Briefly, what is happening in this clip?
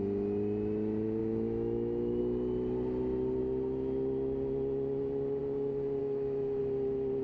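Kawasaki Ninja H2's supercharged inline-four engine running at steady revs while riding.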